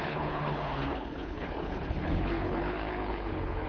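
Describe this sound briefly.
Motocross bike engine revving up and down over and over as it is ridden round a dirt track, its pitch rising and falling with the throttle.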